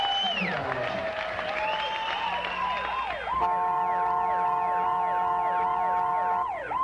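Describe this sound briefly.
Emergency-vehicle sirens.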